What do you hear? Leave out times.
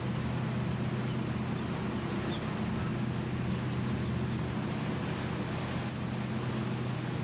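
Ferry's engines running steadily under way with a constant low hum, over the even rush of the stern wake and wind.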